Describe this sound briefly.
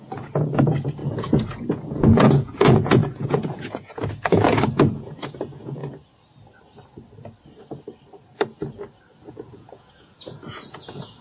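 Fishing gear knocking and rattling against a plastic kayak as it is handled, in several bunches of knocks with quieter stretches between, over a steady high-pitched insect trill.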